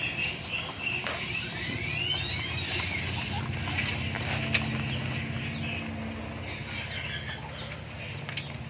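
Birds chirping in short rising calls over a low, steady hum.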